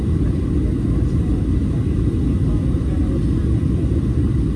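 Steady low rumble of a Boeing 737 in flight, its engines and rushing air heard inside the passenger cabin.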